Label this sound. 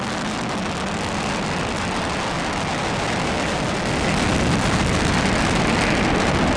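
rocket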